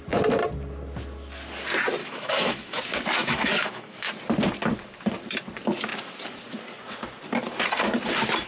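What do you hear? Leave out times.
Irregular knocks, clatter and rubbing as a sheet-metal blower housing and hand tools are handled and moved about.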